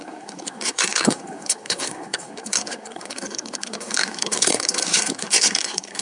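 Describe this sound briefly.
Small sharp clicks, taps and light scrapes of the plastic chassis and shell of a model locomotive being handled on a workbench, scattered through.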